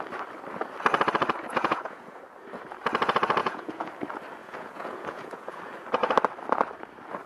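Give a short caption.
Airsoft rifles firing several rapid full-auto bursts of clattering shots.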